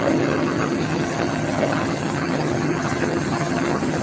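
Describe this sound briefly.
Large military transport helicopter coming in low to land on a helipad.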